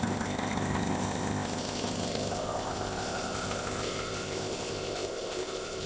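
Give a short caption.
Cummins Big Cam III 855 inline-six turbo-diesel idling steadily, freshly brought back to life after sitting more than 25 years.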